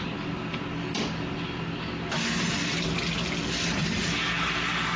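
Kitchen faucet's pull-down sprayer running, water spraying over wet hair and splashing into a stainless steel sink. The spray grows louder about two seconds in, and there is a single sharp click about a second in.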